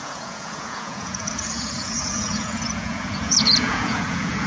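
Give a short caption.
Outdoor ambience.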